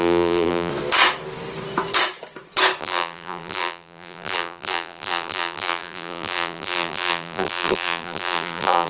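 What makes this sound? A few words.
nail gun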